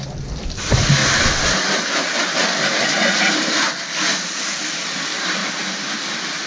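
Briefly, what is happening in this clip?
Garden hose spray nozzle jetting water onto a pickup truck's body and wheel: a steady hissing spray with splashing, its tone shifting as the stream moves over the truck.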